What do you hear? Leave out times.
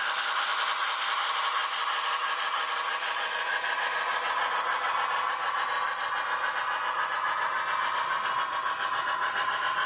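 Model C&O H-8 2-6-6-6 Allegheny steam locomotive's sound unit chuffing as it pulls away, the chuffs quickening until they blur into a steady rush, with the rattle and clatter of the model tank cars rolling over the track.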